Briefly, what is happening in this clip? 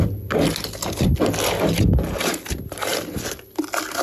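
Glossy slime being kneaded, squeezed, poked and stretched by hand: irregular wet clicks and pops as trapped air escapes.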